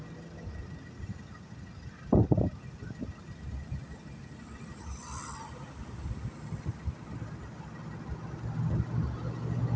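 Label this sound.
vehicle engine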